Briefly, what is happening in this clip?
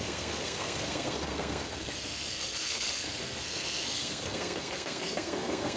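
Freight cars rolling past close by, their steel wheels rumbling steadily on the rails.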